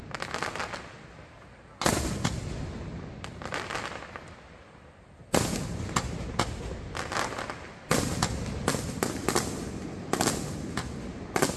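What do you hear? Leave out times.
Aerial fireworks shells bursting in rapid salvos.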